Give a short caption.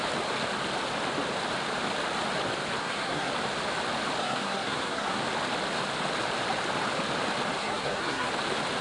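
Small shallow stream running over rocks: a steady, unchanging rush and splash of water.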